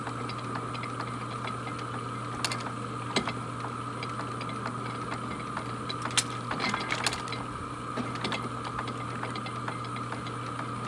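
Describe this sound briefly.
Early-1900s Deering reaper's rake mechanism running, driven by a small electric motor: a steady motor hum with scattered clicks and clanks from the gears and rake arms.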